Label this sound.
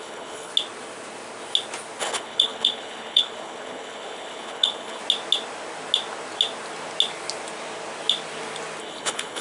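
Geiger counter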